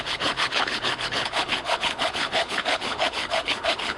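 Silky Gomboy folding saw cutting across a cherry log in quick, even back-and-forth strokes, about five or six a second, making stop cuts.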